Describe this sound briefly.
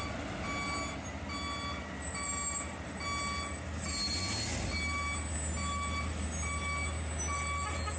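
Garbage truck's engine running.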